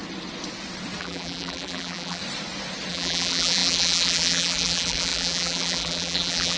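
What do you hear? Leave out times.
Breaded chicken fillets deep-frying in hot oil in a steel wok: a steady sizzle with a few sharp pops.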